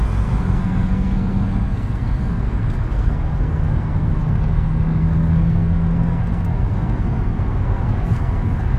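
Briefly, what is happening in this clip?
Steady road and engine noise heard inside a moving car's cabin on a highway: a low rumble with a faint engine hum that drifts slightly up and down in pitch.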